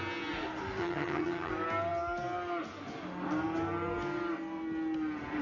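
Cattle mooing: long, drawn-out moos, one after another.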